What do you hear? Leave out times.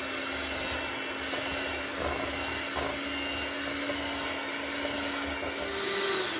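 Electric hand mixer running at a steady pitch, its beaters churning mashed sweet potato batter in a stainless steel bowl.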